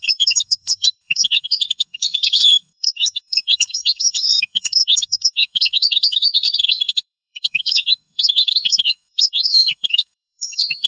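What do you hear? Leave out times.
European goldfinch singing: a long, fast, tinkling twitter of rapid notes in near-continuous phrases, with a few short breaks.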